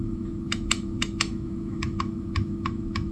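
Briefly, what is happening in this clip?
Control knob on an Asus ROG Azoth keyboard clicking as it is worked through its functions: many sharp, irregular clicks, sometimes in quick pairs, over a faint steady hum.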